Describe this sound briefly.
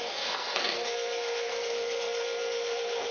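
A motor-driven machine running steadily: a constant hum over a noisy grinding layer.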